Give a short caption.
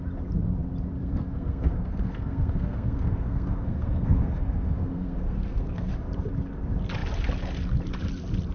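Wind rumbling hard on the microphone aboard a bass boat, with a faint steady hum from the boat's electric trolling motor underneath.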